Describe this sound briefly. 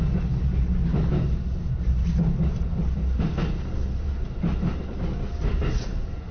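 JR Joban Line commuter train running, heard from inside the car.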